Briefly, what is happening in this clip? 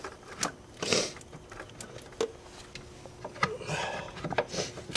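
Irregular sharp plastic clicks and knocks, with short bouts of scraping and rustling, as an old, brittle plastic PCV valve and its breather hoses are pried and twisted loose by hand on a BMW M52TU engine.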